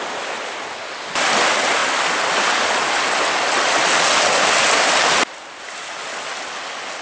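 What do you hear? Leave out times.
Sea waves breaking and washing up on a sandy beach, with wind buffeting the microphone. The sound changes abruptly several times between louder and softer stretches.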